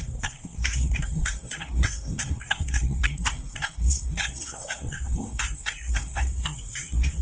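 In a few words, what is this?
bird chicks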